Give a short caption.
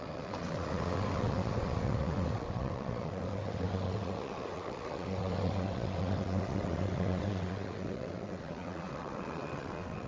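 12,000 BTU window air conditioner running just after start-up, its compressor humming under the steady whoosh of the fan with a few faint whines.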